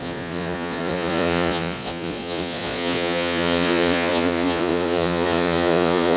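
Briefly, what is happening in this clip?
GWR Manor class 4-6-0 steam locomotive No. 7838 Odney Manor and its coaches running past at close range as the train comes into the station. The rumble rises as the engine approaches.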